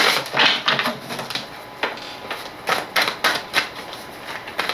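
A tarot deck being shuffled by hand, in irregular flurries of quick card flicks and taps.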